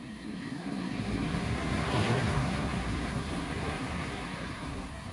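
Heavy surf from a big swell: a wave dumping on the shore and rushing up the beach, the roar swelling to a peak about halfway through and then fading.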